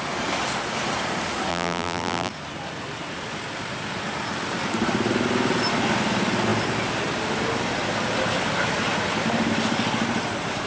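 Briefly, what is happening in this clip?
Heavy diesel trucks passing slowly one after another, their engines running under steady tyre and traffic noise.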